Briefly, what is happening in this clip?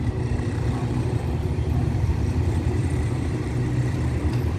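Diesel-hauled passenger train on the track beside the platform, a steady low rumble of engine and coaches that grows slightly louder, with faint clicking from the wheels on the rails.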